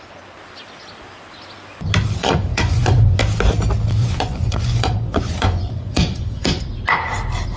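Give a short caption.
Bone-in lamb being chopped with a large knife on a wooden board.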